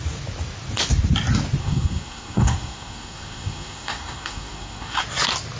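A few sharp clicks and taps from small cosmetics items being handled, the loudest about half a second in, and several lighter ones in the second half.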